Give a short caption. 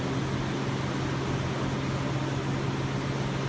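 Turbocharged Scion FR-S 2.0-litre flat-four engine idling steadily, with an even, unchanging hum.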